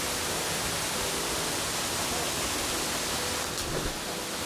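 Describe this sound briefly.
Steady rush of a waterfall pouring into a plunge pool.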